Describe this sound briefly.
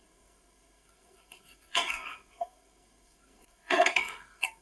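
A chef's knife slicing through raw chicken breast and striking a ceramic plate.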